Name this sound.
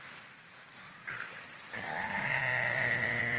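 pig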